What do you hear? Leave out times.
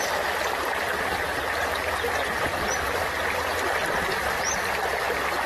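Small shallow creek flowing: a faint, steady rush of running water.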